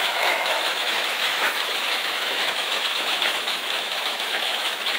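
Steady rain falling, an even patter that does not let up.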